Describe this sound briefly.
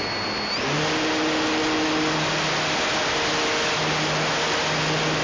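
Durafly Tundra RC plane's electric motor and propeller, heard from the onboard camera as the plane takes off and climbs.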